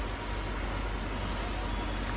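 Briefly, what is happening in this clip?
TER AGC electric multiple unit moving through the station, with a steady low rumble and a high whine.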